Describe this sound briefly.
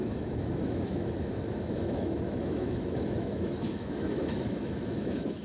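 Passenger express train moving, heard from on board: a steady rumble of wheels on the rails with clickety-clack from the rail joints.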